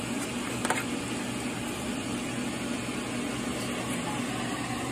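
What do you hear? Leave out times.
Roasted tomatoes sizzling in a hot saucepan over a steady low hum, with a couple of light clicks of a metal spoon against the roasting pan.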